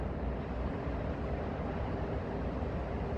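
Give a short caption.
Steady outdoor rumble of traffic and industrial machinery.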